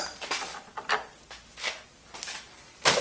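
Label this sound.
spray can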